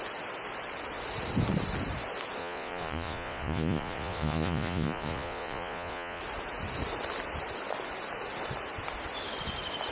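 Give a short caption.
Wind gusting over the camera microphone outdoors, a low rumbling buffet that comes and goes.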